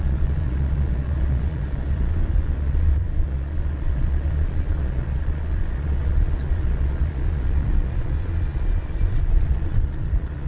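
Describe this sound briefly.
Steady low rumble of a car driving at road speed, heard from inside the cabin: engine and tyre noise with no sudden events.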